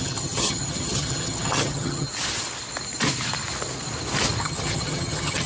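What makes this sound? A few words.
footsteps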